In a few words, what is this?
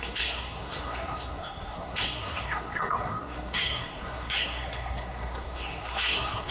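galah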